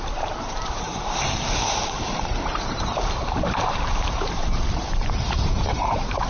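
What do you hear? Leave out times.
Wind buffeting the microphone, with rustling and handling noises as the camera moves through tall grass by the water. A high steady hiss starts and stops several times.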